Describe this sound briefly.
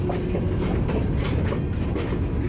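Covered hopper cars of a long freight train rolling past close by, with the wheels clicking over the rail joints.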